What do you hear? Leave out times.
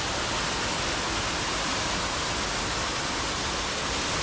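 Kaiko Falls, a tall waterfall plunging down a gorge wall, making a steady, loud rush of falling water that does not change.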